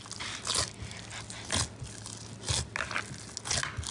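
A hand kneading stiff, oiled puri dough in a plastic bowl: short, separate sounds of the dough being pressed and pulled, about one a second.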